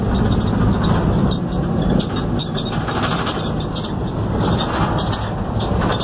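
Steady road noise heard inside a moving vehicle's cabin: engine and tyre rumble while driving.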